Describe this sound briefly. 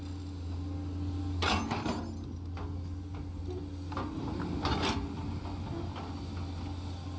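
JCB 210 tracked excavator's diesel engine running steadily while the machine digs and moves soil.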